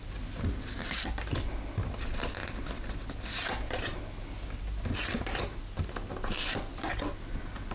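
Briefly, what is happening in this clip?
Oracle cards being dealt one by one onto a tabletop.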